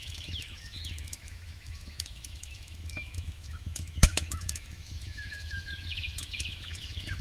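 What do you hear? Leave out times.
Wood campfire crackling.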